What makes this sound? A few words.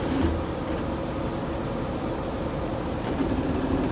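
truck engine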